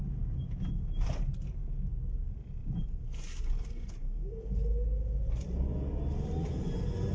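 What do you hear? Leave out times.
A Chevrolet car driving, heard from inside the cabin: a steady low engine and road rumble.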